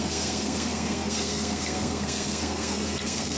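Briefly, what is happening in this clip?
A 12-mold ice lolly tube blow molding machine running: a steady hiss of air over a low machine hum, with a few faint clicks.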